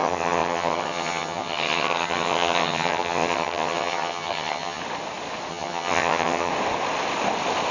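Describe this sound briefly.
Sea waves breaking and washing over a pebble beach.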